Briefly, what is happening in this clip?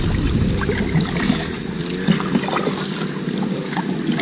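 Water splashing and lapping against the hull of a plastic sit-on-top fishing kayak as it is paddled, with small scattered splashes and knocks.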